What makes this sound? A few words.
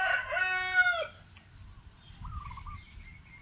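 rooster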